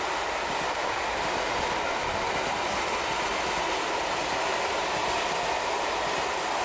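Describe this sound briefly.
Container freight train approaching and passing close by.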